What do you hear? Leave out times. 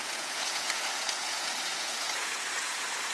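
Steady rush of falling water from a man-made waterfall: an even, unbroken hiss.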